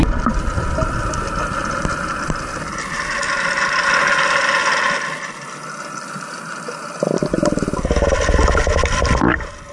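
Muffled underwater sound picked up by a camera in its waterproof housing: a low hiss with scattered sharp clicks, and a dense spell of crackling about seven and a half seconds in.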